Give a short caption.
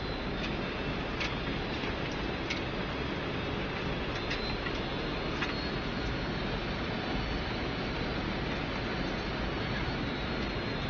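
Steady rushing airflow and engine noise in a Boeing 767 cockpit on approach to land, with a faint high whine and a few light ticks.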